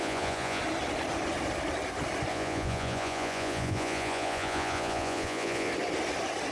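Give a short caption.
Small sea waves breaking and washing up a sandy shore.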